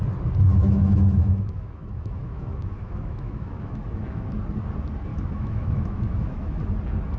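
Steady low road and tyre rumble inside a Buick Encore GX cruising at highway speed, louder for about a second near the start.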